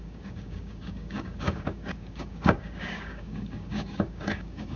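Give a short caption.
A kitchen knife slicing through ripe tomatoes on a plastic cutting board, with irregular sharp taps of the blade against the board.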